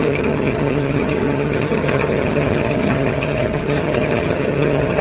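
Outdoor tornado warning siren wailing, its pitch rising slowly and then falling, heard under strong wind blowing across the microphone.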